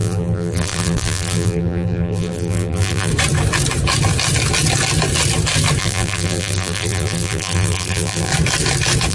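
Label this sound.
salt grinder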